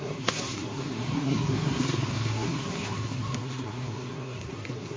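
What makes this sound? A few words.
vehicle engine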